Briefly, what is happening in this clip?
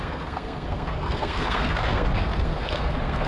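Wind buffeting the microphone over water sloshing around a kayak, with a few brief louder surges of water noise.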